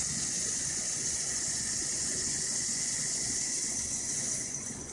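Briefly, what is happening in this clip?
Water rushing through a forklift battery watering gun into a cell, a steady hissing gush.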